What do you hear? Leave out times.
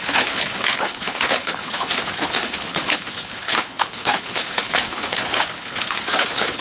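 Large hailstones pelting a wooden deck and the ground around it.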